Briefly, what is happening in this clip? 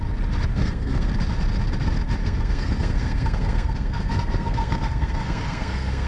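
Jet boat running at speed on a river: a loud, steady engine and water-jet rumble with a constant high whine over it, and the rush of water past the hull.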